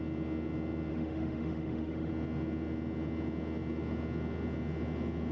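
Steady cabin noise inside a Boeing 737-800 in flight: the engines and the air rushing past make a constant drone, with a low hum and a few steady held tones, unchanging throughout.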